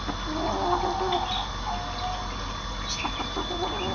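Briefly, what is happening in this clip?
A rooster clucking in short runs.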